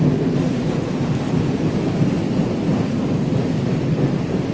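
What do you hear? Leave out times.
Märklin H0 model trains rolling on metal M-track.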